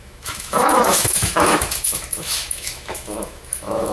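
Puppy growling in short bursts while playing with a plush toy, ending in a longer, wavering growl near the end.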